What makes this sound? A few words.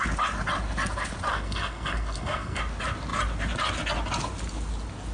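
dog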